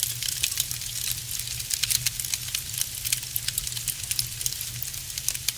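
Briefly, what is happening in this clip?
Wood fire crackling in a fireplace: frequent sharp pops and crackles over a steady low rumble.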